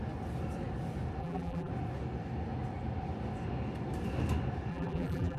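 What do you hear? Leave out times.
Stockholm metro train running between stations, heard from inside the car.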